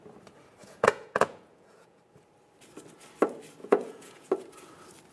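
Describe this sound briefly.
Plastic push-pin retaining clips being pressed into a plastic inner fender liner: a string of sharp clicks and snaps at uneven intervals, some in quick pairs, with faint rustling of the liner between them.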